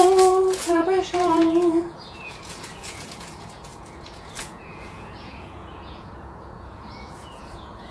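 A woman humming a few held notes for about two seconds, with some brief rustling. Then faint bird chirps from outside.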